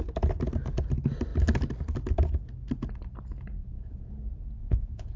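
Fast typing on a computer keyboard: quick runs of keystrokes for about three seconds, then a few scattered keys, with one sharper key press near the end.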